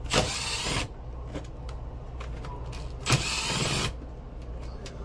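Plastic bags and bedding rustling loudly in two bursts as they are shoved aside, over the steady low hum of an indoor air handler's blower running. The blower will not shut off because a burnt relay has a heat strip stuck on.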